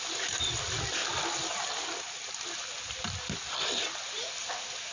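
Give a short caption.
Metal ladle mixing wet rice and chicken masala in a large aluminium pot for biryani: a wet stirring, sloshing sound with a few sharp clinks of the ladle against the pot.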